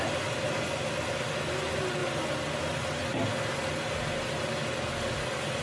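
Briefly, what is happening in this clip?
Kitchen tap running steadily into the sink during handwashing.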